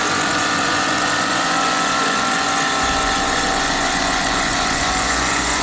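Two Makita cordless impact drivers running together under load, hammering steadily as they drive fasteners side by side. A deeper hum joins in about halfway through.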